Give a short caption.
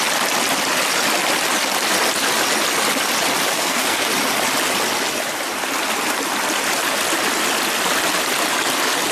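Shallow rocky stream flowing over stones: a steady rush of running water, swelling a little now and then.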